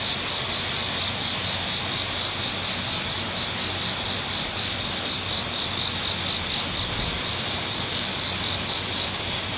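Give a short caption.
Night insects chirping in a fast, rhythmic high-pitched pulse that comes and goes in long trains, over a steady low hum.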